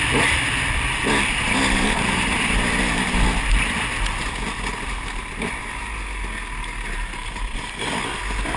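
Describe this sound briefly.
Dirt bike engine, heard from the rider's helmet, revving up and down over a rough trail.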